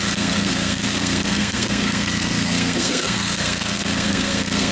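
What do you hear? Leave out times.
Onions with ginger and garlic frying in hot oil: a steady sizzle.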